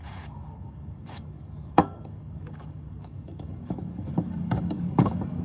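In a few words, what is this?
wrench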